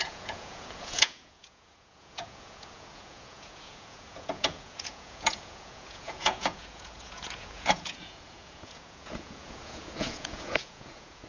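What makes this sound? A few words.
handling noise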